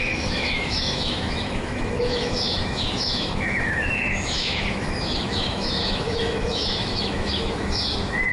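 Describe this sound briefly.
Birdsong.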